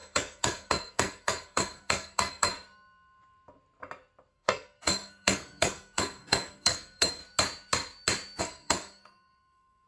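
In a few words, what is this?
hammer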